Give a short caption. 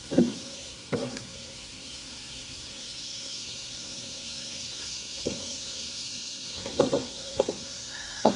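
Heavy sawn wooden cants knocking as they are slid and set down onto a tractor's carrier.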